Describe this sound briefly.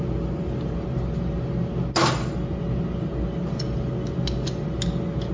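Steady low machine hum throughout, with two short rustles of cable handling and a scatter of small clicks from a hand tool working on inverter wiring.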